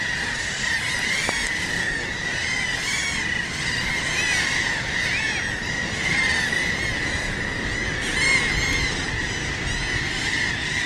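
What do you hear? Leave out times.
A dense chorus of seabirds calling from a colony on the rocks: many short, high, rising-and-falling calls overlap without a break.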